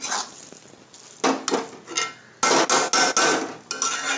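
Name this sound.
spatula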